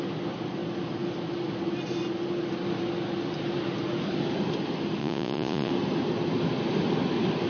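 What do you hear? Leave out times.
Automatic car wash heard from inside the car: water jets and spinning brushes work over the body and glass in a loud, steady wash noise.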